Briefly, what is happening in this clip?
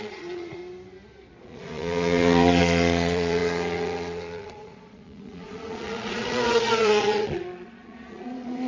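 Racing motorcycles speed past one after another, about four passes. Each engine note swells loud as the bike approaches and fades as it goes by, its pitch bending down.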